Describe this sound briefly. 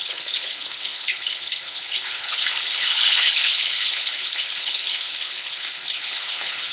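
Chicken pieces frying in hot coconut oil in a metal kadai.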